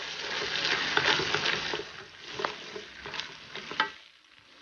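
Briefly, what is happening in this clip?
Spice paste sizzling in hot oil in a nonstick wok, stirred with a wooden spatula that scrapes and clicks against the pan.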